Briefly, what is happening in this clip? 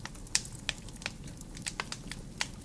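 Wood fire burning in a fireplace: irregular crackles and pops from the burning logs over a steady low rumble of the flames.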